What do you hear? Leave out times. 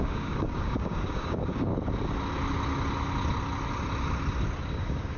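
Truck engine idling steadily while the trailer's air suspension airs up.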